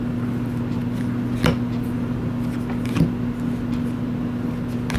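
Playing cards being handled and laid down on a table, with three sharp taps about a second and a half apart, over a low steady hum.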